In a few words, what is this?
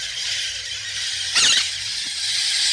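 parrot flock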